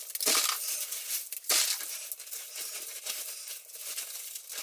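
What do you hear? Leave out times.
Broken concrete chunks and rubble being picked up by gloved hands and dropped into a plastic bucket: irregular clattering knocks and scrapes.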